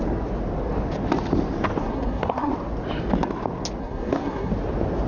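Tennis rally on a grass court: a tennis ball struck by rackets, with a string of sharp hits and bounces starting about a second in, over a hushed crowd.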